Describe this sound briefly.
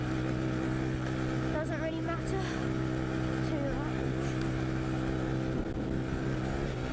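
Yamaha Raptor 700R quad's engine running steadily at riding speed.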